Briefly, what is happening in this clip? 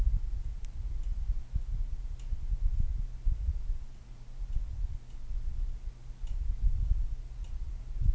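Low steady hum and uneven rumble of room noise, with a few faint, scattered ticks.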